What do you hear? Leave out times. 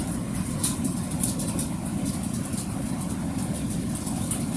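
Steady low background rumble with a constant high hiss and scattered faint ticks.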